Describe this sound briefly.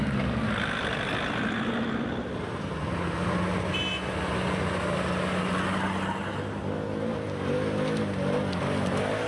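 Engines of several off-road 4x4s and ATVs running and revving, their pitch rising and falling repeatedly.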